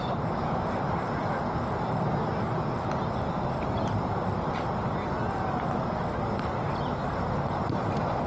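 Open-air ambience at a baseball field: a steady low background with a faint high chirp repeating two or three times a second, and one sharp knock near the end.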